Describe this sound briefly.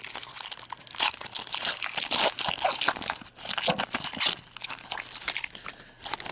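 Foil wrapper of a baseball card pack crinkling and tearing as it is ripped open by hand: a dense run of sharp crackles.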